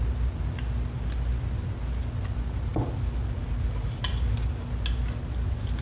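Light clicks and taps of small hand work on a tracking collar's plastic battery housing, a small metal pick prying at the battery inside, with one sharper knock about two and a half seconds in and a quick run of clicks near the end. A low steady hum lies underneath.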